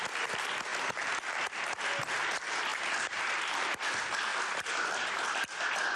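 Studio applause: a group of people clapping steadily, many quick claps blending together.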